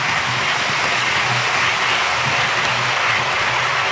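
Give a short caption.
Hornby OO gauge HST model train, the New Measurement Train in a nine-car rake, running along the track: a steady rush of metal wheels rolling on the rails over a low motor hum.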